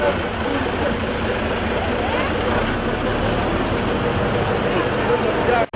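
Voices of people talking at a distance over a steady rumbling background noise, cut off abruptly at the end.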